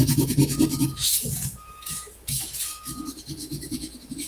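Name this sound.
crayon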